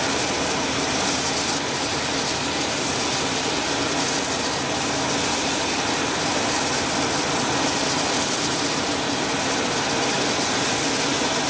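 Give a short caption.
AH-64D Apache attack helicopters with their twin turboshaft engines running: a loud, steady turbine noise with a strong high hiss that holds level throughout.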